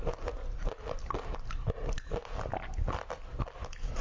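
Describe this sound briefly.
Biting and chewing frozen basil-seed ice: a dense run of crackling crunches.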